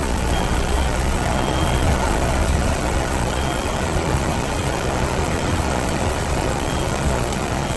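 Heavy tropical rain pouring down steadily: a dense, even hiss of rainfall with no letup.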